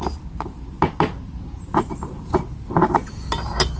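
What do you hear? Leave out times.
Small brass and nickel-plated metal parts of an antique curling iron clicking and clinking against each other as they are handled and fitted together.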